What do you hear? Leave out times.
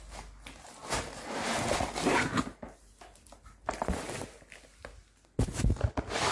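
Cardboard box and packaging being handled while a bathroom scale is unpacked.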